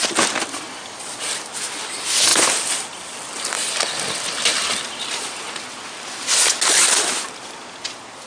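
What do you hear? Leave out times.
Nylon camping bags being handled.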